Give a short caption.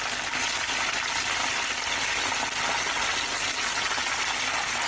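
Masala-coated fish fillets frying in hot oil in a pan: a steady, dense crackling sizzle.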